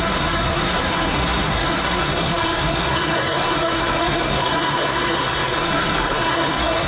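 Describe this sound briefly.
Electric motor and pusher propeller of an FX-61 Phantom flying wing whining steadily in cruise flight, with rushing wind, heard through the onboard camera's microphone.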